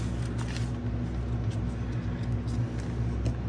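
Steady low hum with a few faint rustles and light taps of scrap paper being laid down and pressed onto the collage.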